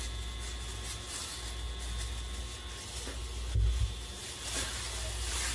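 Steady low hum with one dull low thump about three and a half seconds in; near the end, faint rustling of plastic-gloved hands as they start tossing a chopped tomato, parsley and onion salad.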